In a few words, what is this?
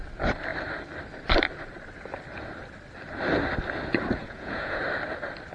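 handling noise, water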